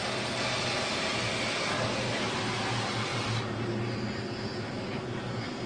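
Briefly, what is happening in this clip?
Shipyard machinery noise: a loud, steady mechanical din with a low hum.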